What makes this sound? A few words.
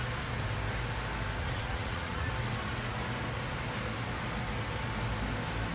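blower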